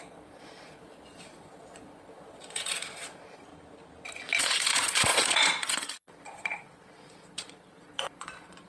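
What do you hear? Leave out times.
Plastic Oreo biscuit packets crinkling and rustling in a few bursts.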